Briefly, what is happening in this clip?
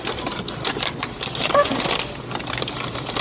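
Paper takeout bag rustling and crinkling as it is handled, a quick, irregular run of sharp crackles.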